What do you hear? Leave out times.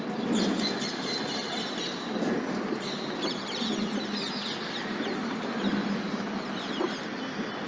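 Rock pigeons cooing repeatedly as they feed.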